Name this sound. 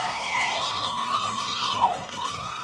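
crowd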